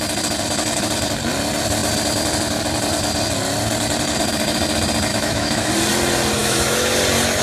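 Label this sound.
car engine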